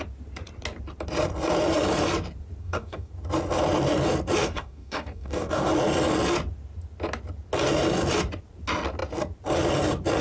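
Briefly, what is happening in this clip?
Hand file rasping across a chainsaw's steel cutter tooth.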